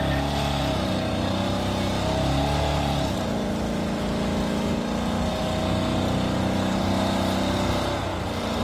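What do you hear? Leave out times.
Square-body Chevrolet C10 pickup doing a burnout: the engine is revved hard and held at high rpm, its pitch stepping up and down as the rear tyres spin on the pavement.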